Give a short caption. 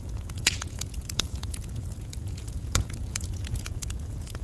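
Wood fire burning, with irregular crackles and pops over a steady low rumble.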